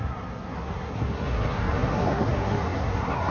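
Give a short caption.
Jet airliner in flight, a steady roar with wind buffeting the microphone.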